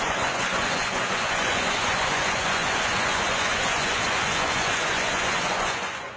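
A long string of firecrackers going off as one rapid, continuous crackle, which stops about six seconds in.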